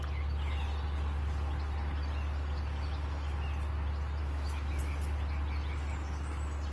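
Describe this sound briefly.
Steady low drone of a distant farm tractor pulling a slurry tanker across a field, with faint bird chirps now and then.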